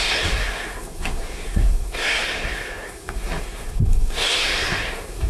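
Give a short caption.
A man breathing hard.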